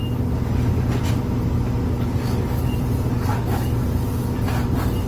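Hand floor pump worked in strokes, each stroke a short hiss of air, inflating a new dirt-bike tire's tube to seat the tire bead evenly on the rim. A steady low hum runs underneath.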